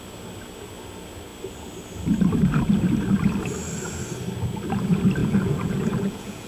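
Scuba diver breathing through a regulator underwater, with exhaled air bubbling out in two long bursts, one about two seconds in and one about four and a half seconds in, and a short hiss near the middle.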